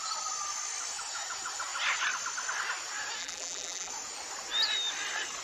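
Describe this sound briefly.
Outdoor ambience of birds chirping and calling over a steady insect drone, with a short high chirp repeating at an even pace throughout.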